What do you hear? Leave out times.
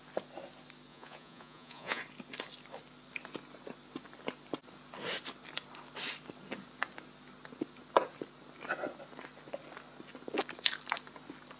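Close-miked eating of chocolate ice cream cake.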